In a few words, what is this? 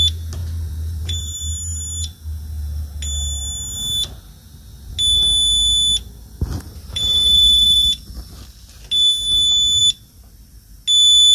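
radiation meter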